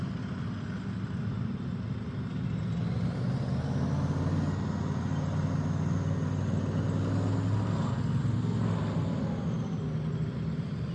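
Engine running steadily with a low drone, fading out right at the end.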